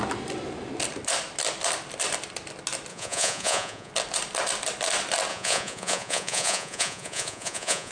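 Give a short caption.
F-II 3x3 speedcube being turned very fast: dense runs of plastic clicking as the layers snap round, in two long stretches.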